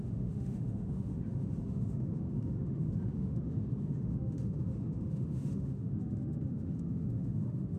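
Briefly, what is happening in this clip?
Airbus A330-200 cabin noise in cruise: a steady low drone of engines and airflow that does not change.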